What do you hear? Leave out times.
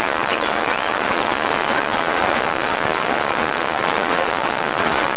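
Mountain creek flowing over rocks: a steady, even rush of running water with faint scattered small splashes.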